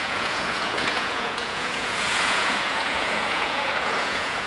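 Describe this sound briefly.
Ice hockey play in a reverberant arena: skate blades scraping the ice over a steady hiss of rink noise, with scattered sharp clacks of sticks, puck and boards.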